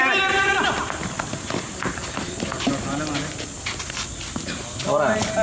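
A cricket player's loud, wavering shout right after the shot, followed by scattered light taps of feet running on the dirt pitch, and a second, shorter shout near the end.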